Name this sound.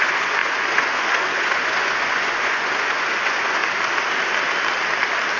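audience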